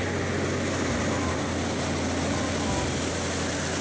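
Heavy diesel engine of a Western Star tanker truck running steadily as the truck drives past, a continuous low engine hum under road noise.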